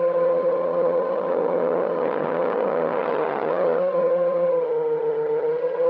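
FPV quadcopter's electric motors and propellers whining steadily, heard from the drone's onboard camera. A rush of air noise swells about halfway through, and the whine's pitch wobbles, sags for a second or two, then climbs back.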